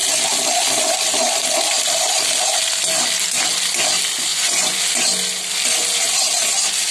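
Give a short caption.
Egg frying in hot oil in a kadai, sizzling steadily, while a metal spatula scrapes and taps against the pan as it breaks up and stirs the egg.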